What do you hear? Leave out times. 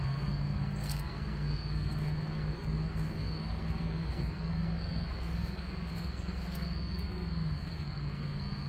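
Indoor room ambience: a steady low hum with a constant thin high-pitched whine, and scattered sharp clicks and taps.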